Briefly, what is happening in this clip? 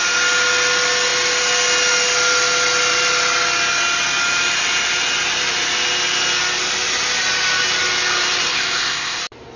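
Power sander with a blue sanding disc running against a spinning wooden turning on a lathe: a steady motor whine over a sanding hiss.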